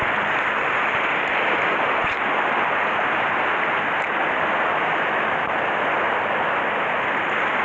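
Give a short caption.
Small waves washing over a shallow coral reef flat.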